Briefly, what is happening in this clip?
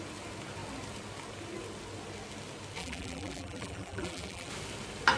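Steady sizzle of vegetables frying in a metal pot as boiled rice is tipped in on top of them.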